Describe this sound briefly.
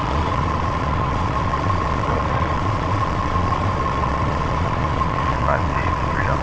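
Steady hum of an idling vehicle engine, with indistinct voices in the background; the background changes abruptly a few times.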